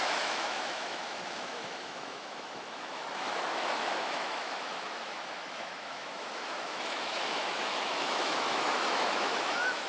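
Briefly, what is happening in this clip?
Ocean surf breaking on a dark sand beach, loud, in three successive waves rushing up the shore.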